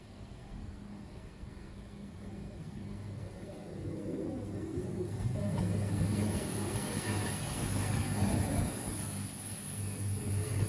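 Irish Rail 22000 Class InterCity railcar, a diesel multiple unit, pulling into the platform and rolling slowly past close by. Its underfloor diesel engines give a steady low hum that grows louder as the carriages come alongside. A thin high-pitched whine sets in about six seconds in and strengthens as the train slows.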